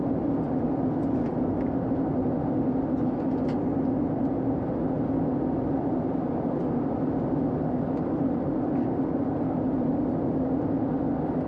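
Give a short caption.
Steady in-flight cabin noise of an Airbus A320-214: the drone of its CFM56 engines mixed with rushing airflow, holding even with a strong low hum throughout.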